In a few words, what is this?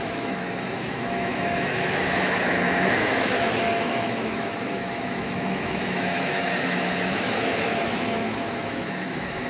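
vacuum cleaner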